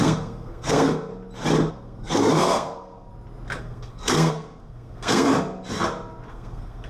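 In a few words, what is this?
cordless drill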